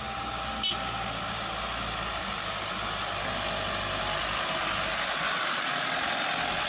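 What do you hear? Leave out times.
Heavy diesel engines of a crawler excavator and dump trucks running.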